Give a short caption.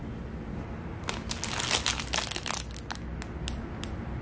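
Thin clear plastic bread bag crinkling as it is handled.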